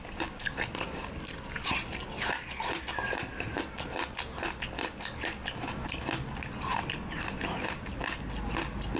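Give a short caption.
Frozen fruit ice bar being bitten and chewed right at the microphone: a steady run of crisp crunches and crackles as frozen pieces break between the teeth, with chewing between bites.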